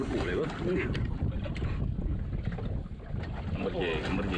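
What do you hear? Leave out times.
Gusty wind rumbling on the microphone over the wash of the sea around a small open fishing boat.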